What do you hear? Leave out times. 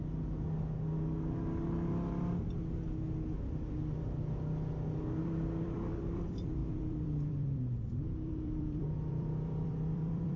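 Dodge Viper's V10 engine running hard at high revs.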